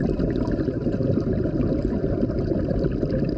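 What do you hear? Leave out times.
Scuba regulator breathing heard underwater.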